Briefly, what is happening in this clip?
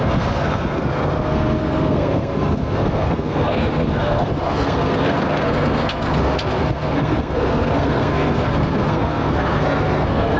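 Ferry's engine running at a steady cruise, a constant low drone with an even hiss of wind and water above it.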